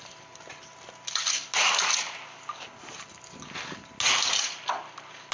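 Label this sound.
gunshot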